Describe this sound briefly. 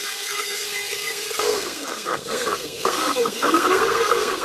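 Electric random orbital sander running on a wooden hammer handle: a steady motor whine over sanding hiss.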